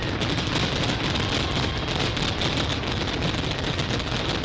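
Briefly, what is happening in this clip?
Fireworks finale barrage: shells bursting so densely that the separate reports merge into one steady, loud rumble and crackle with no pauses.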